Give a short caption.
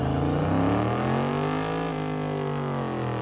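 Twin-turbo 5.0 Coyote V8 drag car's engine revving.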